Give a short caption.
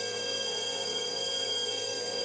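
Pneumatic pencil die grinder running loud and steady with a high-pitched whine, its small stone grinding the hardened jaws of a turning Logan three-jaw chuck to true up the bell-mouthed jaws.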